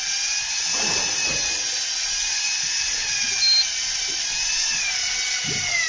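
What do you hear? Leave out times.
Electric fishing reel's motor whining steadily as it winds in line, its pitch sagging and recovering a few times, with three short high beeps along the way.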